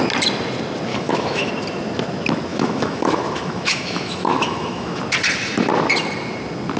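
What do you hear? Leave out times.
Tennis serve and rally on a hard court.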